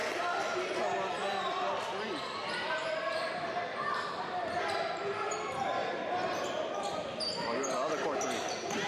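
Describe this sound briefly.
A basketball bouncing on a hardwood gym floor during play, under constant overlapping voices of players and spectators echoing in a large hall.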